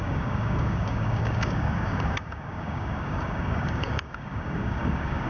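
Steady low rumble of road traffic, with two sharp clicks, each followed by a brief drop in the background noise.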